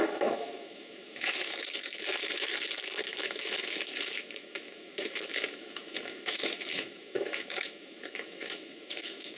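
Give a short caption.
Clear polyethylene packaging bags crinkling and rustling in irregular bursts as the packed accessories are handled.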